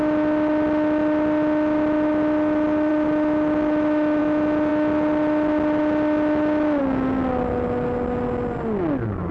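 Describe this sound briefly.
Brushless electric motor and propeller of an AXN Floater Jet foam plane, heard from on board: a steady high whine over a rush of air.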